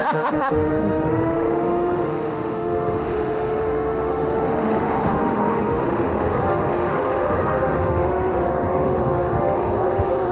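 Electric dirt bike cruising at speed: the motor's whine holds a near-steady pitch that drifts slowly, over heavy wind rush and tyre noise.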